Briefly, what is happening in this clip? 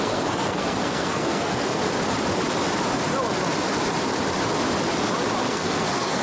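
Fast, shallow stream water rushing and splashing right against the microphone, a loud steady hiss of churning water.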